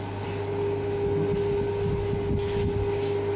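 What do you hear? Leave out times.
Steady machine hum with several held tones.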